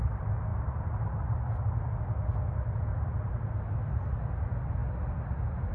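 Steady low rumbling outdoor background noise with no clear single event, and a few faint soft ticks over it.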